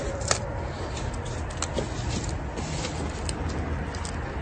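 Newly lit bark tinder fire catching, crackling with irregular sharp pops, over a steady low rumble.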